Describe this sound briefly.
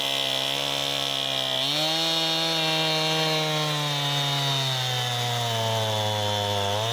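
Gasoline chainsaw cross-cutting a large cottonwood log, its engine speed sagging and recovering over and over as the chain bites into the wood.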